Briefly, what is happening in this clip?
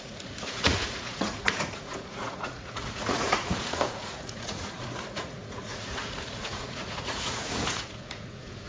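Packaging being handled: bubble wrap crinkling and cardboard and paper rustling as a bubble-wrapped walking cane is pulled from its long shipping box, with scattered small knocks and crackles.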